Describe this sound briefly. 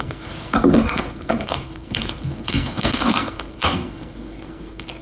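Häagen-Dazs ice cream mini cup being opened by hand.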